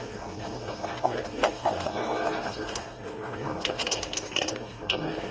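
Backgammon dice shaken in a cup and thrown onto the board: a quick run of sharp clicks and rattles about three and a half to four and a half seconds in, over a steady murmur of people talking in the room.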